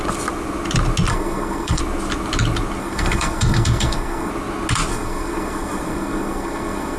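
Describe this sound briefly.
Typing on a computer keyboard.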